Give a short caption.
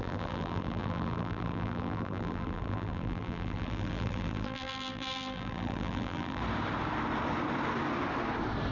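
Lorries and cars running past at a roundabout, with two horn toots.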